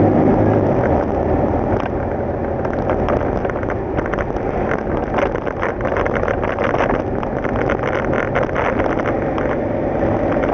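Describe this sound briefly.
Inside the cab of a 1987 Ford Ranger pickup with the 2.9 L Cologne V6, driving: steady engine and road noise.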